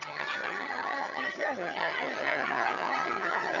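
Several people talking at once, overlapping voices with no single clear speaker. A brief drop-out just after the start, where the sound cuts off for a moment.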